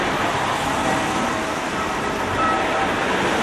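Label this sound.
church bell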